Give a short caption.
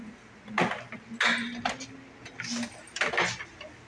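Handling noise: about six sharp plastic clicks and knocks as a USB printer cable is plugged in and the scanner is shifted on the desk.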